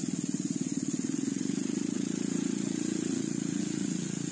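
A small engine running with a fast, even pulse, fading out over the last second or two.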